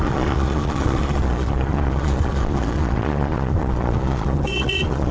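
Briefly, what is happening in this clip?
Hero Xpulse 200's single-cylinder engine running under way on a rough dirt track, with steady wind rush on the microphone.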